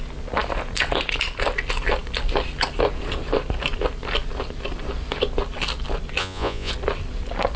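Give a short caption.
Close-miked eating of sauce-glazed ribs: biting and chewing meat off the bone, with many quick clicks and small crunches.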